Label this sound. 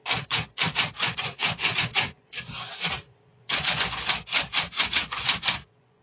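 typewriter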